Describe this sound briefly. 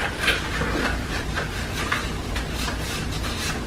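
Paper being handled, rubbed and pressed down by hand as glued pieces of paper are smoothed onto a folded paper cake slice: soft, scratchy rustling with a few faint taps.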